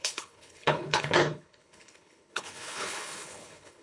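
Scissors and plastic packaging being handled while a toy pinwheel is cut free of its wrapper: a few sharp clicks, a louder short noise about a second in, then a longer rustle of plastic.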